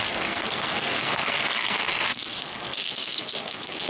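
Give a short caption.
Open wood fire crackling with a steady hiss under a fish grilling in a tray.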